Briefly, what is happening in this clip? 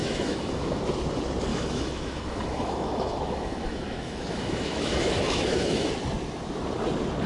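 Surf washing up a sand beach.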